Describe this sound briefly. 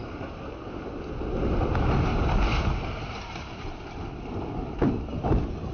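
Concrete walls of an apartment block crashing down under a demolition excavator.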